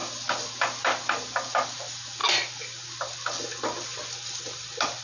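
Wooden spatula knocking and scraping in a frying pan as chopped onion and garlic are stirred in hot oil, over a light sizzle. There is a quick run of taps in the first two seconds, a louder scrape about two and a half seconds in, and two more taps near the end.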